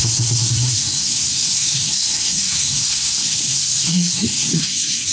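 A steady stream of water from a pull-down spring faucet's sprayer splashing into a stainless steel sink, swept around to rinse the sink out.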